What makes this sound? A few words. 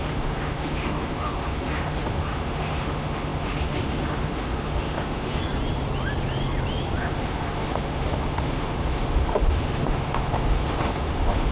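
birds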